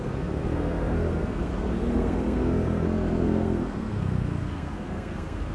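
Hitachi Zaxis 200 excavator's diesel engine working under hydraulic load as the bucket digs in and lifts a load of mud and bamboo roots. The engine note swells from about half a second in and eases about four seconds in.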